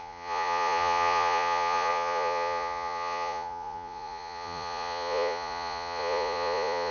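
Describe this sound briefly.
Wood lathe spinning a wooden box blank with a steady whine.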